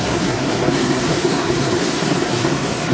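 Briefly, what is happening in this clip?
Oil sizzling steadily around Vietnamese sesame balls (bánh cam) as they deep-fry in a pan.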